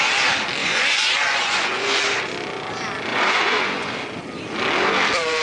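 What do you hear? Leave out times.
Dirt bike engines revving hard and easing off in repeated surges while climbing a steep dirt hill, the pitch rising and falling with the throttle.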